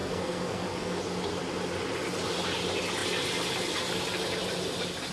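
Steady rushing kitchen noise with a low hum, from a commercial wok kitchen, and a single sharp knock about five seconds in.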